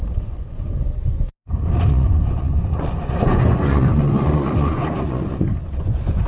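Wind buffeting the microphone, as a loud low rumbling noise. About a second and a half in the sound drops out for a moment at an edit, then returns louder.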